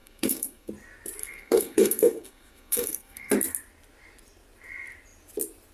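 Short clinks and taps at a kadhai, about ten in irregular succession, as balls of pakora batter are dropped one by one into hot oil for deep frying.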